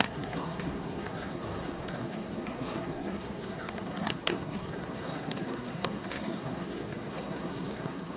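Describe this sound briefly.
Water trickling and dripping over a steady low hum, with scattered sharp clicks as two cats drink side by side from a water bowl.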